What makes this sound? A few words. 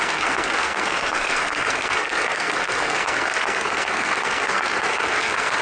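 audience applause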